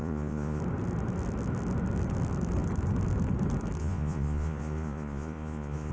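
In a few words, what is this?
car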